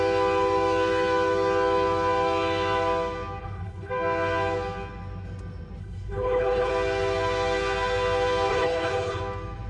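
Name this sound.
train horn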